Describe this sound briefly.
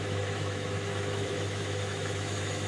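Indesit front-loading washing machine running steadily with a constant low hum.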